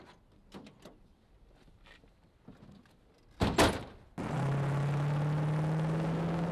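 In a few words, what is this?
car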